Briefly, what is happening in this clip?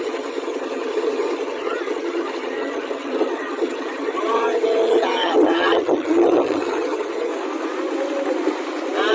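Motorboat engine running steadily as a long wooden riverboat moves along, with water rushing past the hull.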